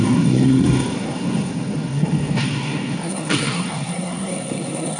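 A motor vehicle running, its low engine note rising and falling in the first second, with two short hisses in the middle.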